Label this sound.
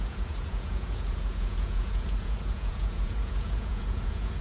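rain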